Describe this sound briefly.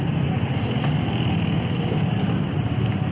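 Busy street traffic.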